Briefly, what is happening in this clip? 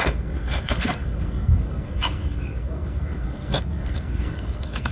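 Sticky, lightly activated slime being kneaded and pressed by hand, making irregular small clicks and pops as it sticks to and pulls off the fingers and table.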